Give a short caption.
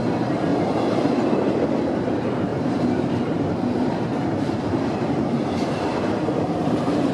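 Double-stack intermodal freight train's container well cars rolling past at close range: a steady rumble and clatter of steel wheels on the rails, with occasional faint high wheel squeals.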